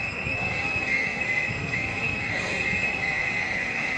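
Large ventilation fans in a cattle shed running: a steady rush of noise with a continuous high-pitched whine over it.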